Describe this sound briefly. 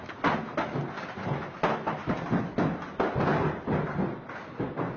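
Ping-pong-ball-sized hailstones pelting down, a dense, irregular stream of hard knocks and thuds that never lets up.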